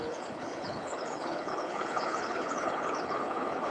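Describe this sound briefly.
Diesel locomotive hauling a passenger train, approaching from a distance: the engine drone grows slowly louder. Birds chirp over it.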